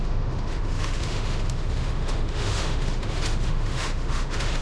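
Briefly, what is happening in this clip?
Plastic and paper packaging crinkling and rustling in bursts as a motorcycle oil filter is unwrapped by hand, over a steady low rumble.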